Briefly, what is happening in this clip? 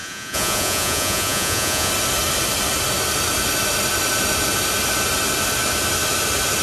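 Turbofan jet engines of a C-17 Globemaster III transport running on the ground: a steady hiss with several high, steady whining tones. It starts quieter with a whine slowly falling in pitch.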